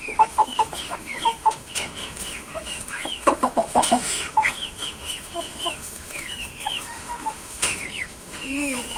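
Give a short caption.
A group of young chickens clucking with many short, high, falling peeps, among sharp taps of beaks pecking.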